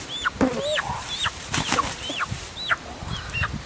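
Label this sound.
chicken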